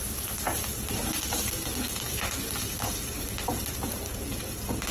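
Tempering of mustard seeds, cumin, green chilli, ginger and freshly added curry leaves sizzling in hot ghee in a nonstick pan, with a steady hiss and scattered sharp crackles and pops. A slotted steel spatula stirs and scrapes the spices across the pan.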